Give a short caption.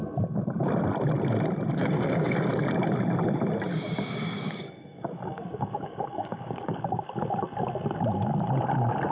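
Underwater sound of a diver breathing from a surface air supply.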